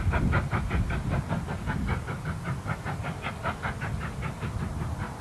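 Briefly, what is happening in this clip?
LSWR S15 4-6-0 No. 506 steam locomotive under steam, a fast, even exhaust beat from its chimney over the rumble of the train on the rails.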